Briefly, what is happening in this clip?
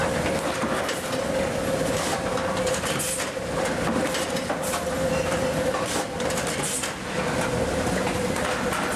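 Forging presses and dies striking and shaping red-hot steel barn cleaner chain links, with repeated metallic impacts over a loud, steady machine hum in the forge shop.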